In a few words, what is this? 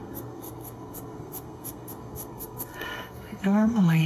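pastel pencil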